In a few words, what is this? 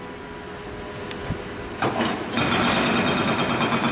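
jackhammer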